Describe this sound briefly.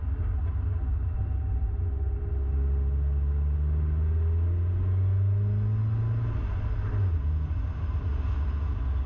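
Car engine pulling uphill.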